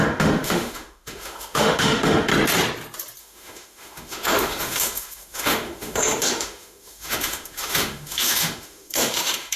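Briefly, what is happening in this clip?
Hammer striking a chisel against tile and the old shower valve in a cut-out in a tiled shower wall, chipping the valve out to get at the water lines behind.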